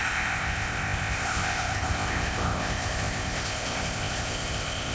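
Heavy diesel engine idling steadily, a deep, even sound.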